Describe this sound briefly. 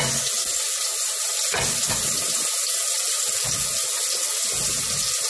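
Tomato-masala gravy sizzling steadily in a frying pan.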